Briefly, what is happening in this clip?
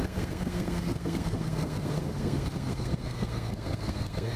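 Yamaha motorcycle engine running at steady cruising speed with wind noise.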